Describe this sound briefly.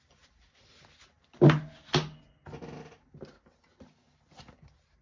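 Small resin diamond-painting drills and their little plastic bags being handled on a wooden table: bags crinkling and tearing, drills scattering and clicking, and a few sharper knocks.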